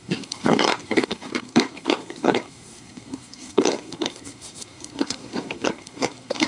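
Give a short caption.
Close-miked eating of thick white chalk paste: chewing and mouth sounds made up of many short, irregular wet clicks and crunches.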